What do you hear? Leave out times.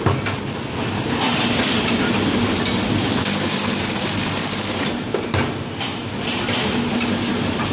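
Stick-bundle labeling machine running: a steady mechanical hiss with a few sharp clicks from its moving parts.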